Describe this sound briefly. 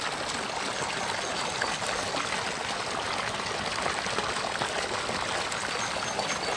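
Steady trickling and splashing of running water, with a constant level throughout.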